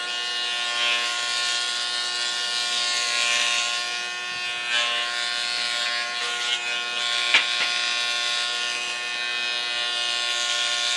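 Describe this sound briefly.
Electric power tool motor whining steadily while it works wood, with a hiss of cutting or sanding under the whine and a few sharp knocks.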